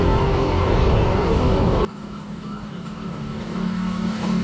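Loud wind rush and scooter engine heard from the rider's own bike on the move. About one and a half seconds in it cuts abruptly to a group of scooters approaching, their engines humming steadily and growing louder as they come closer.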